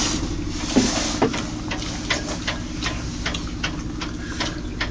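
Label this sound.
machine hum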